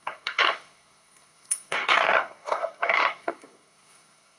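Metal parts of a bearing press (threaded rod and aluminium drifts) and a freehub body clinking and knocking as they are handled and set down on a workbench: a series of short clinks, the loudest and longest about two seconds in.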